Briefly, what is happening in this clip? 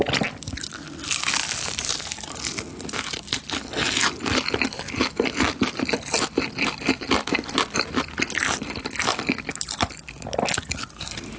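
Close-miked eating of seasoned fried chicken: crunching bites into the coated chicken and continuous wet chewing.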